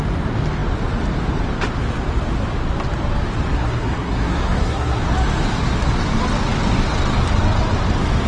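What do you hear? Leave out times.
Road traffic.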